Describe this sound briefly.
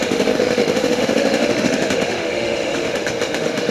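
Yamaha YZ250 two-stroke dirt bike engine under way, revving up and down with the throttle so its pitch keeps rising and falling, easing off briefly a few times. A few sharp knocks come from the bike over the trail.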